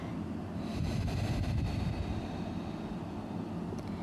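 A person breathing out audibly, starting about a second in and lasting a second or two, then fading.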